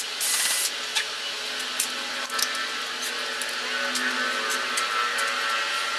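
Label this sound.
drill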